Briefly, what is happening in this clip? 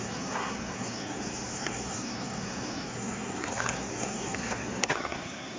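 Juvenile northern spotted owls giving faint, high-pitched hissing begging calls, one after another. A few soft clicks come through.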